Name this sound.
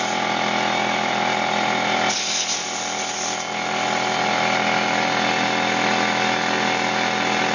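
motor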